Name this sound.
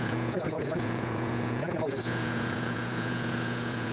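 metal lathe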